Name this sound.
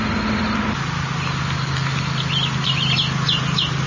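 motor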